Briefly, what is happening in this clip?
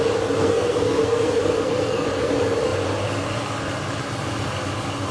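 Vixen Aquablast 1215 vapour-blasting cabinet running: a steady machine hum under the hiss of the water-and-abrasive jet blasting a metal part.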